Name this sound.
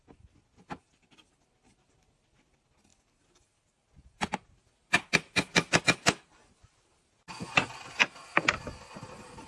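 hammer tapping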